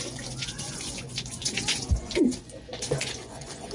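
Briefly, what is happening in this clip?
Water splashing and dripping at a hand pump as someone rinses their mouth from a cupped hand, in irregular splashes.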